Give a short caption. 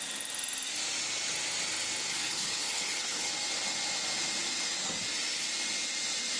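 Power drill running steadily with a whine, drilling holes through a metal brace plate on a snowmobile's bulkhead.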